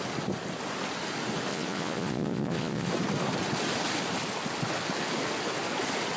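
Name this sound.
ocean surf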